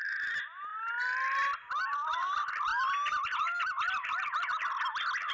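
Punai (green pigeon) mating call: fluty whistles, with a long upward-gliding whistle about half a second in, then a fast run of wavering, warbling whistle notes from about one and a half seconds in.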